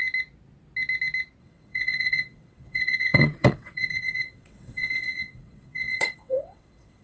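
Bedside alarm clock beeping: high-pitched bursts of rapid pips, about one burst a second. A hand knocks against it a couple of times about three and a half seconds in, and a click near the end silences it.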